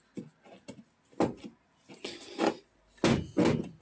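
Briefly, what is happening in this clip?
Irregular metal knocks, clacks and scrapes as the stator of an Elmot 12 V alternator is worked loose and lifted out of its aluminium housing by hand.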